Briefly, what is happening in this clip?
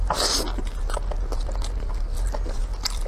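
Close-miked eating sounds: wet chewing, biting and lip smacking on braised meat on the bone, with several louder moments scattered through, over a steady low hum.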